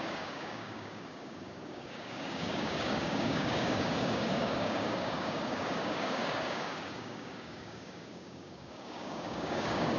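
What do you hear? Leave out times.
Small surf breaking and washing up a sandy beach.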